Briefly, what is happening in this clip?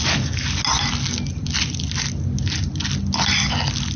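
A metal spoon stirring a thick, wet mix of rolled oats and grated apple in a ceramic bowl: an irregular crackly scraping and squelching with small clicks.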